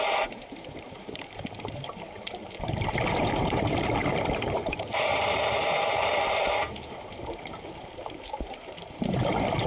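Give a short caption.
Scuba diver breathing through a demand regulator underwater: a hissing inhale through the regulator.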